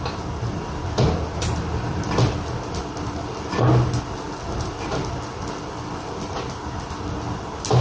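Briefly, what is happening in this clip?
Scattered knocks and clatters of kitchen handling, about six over the stretch.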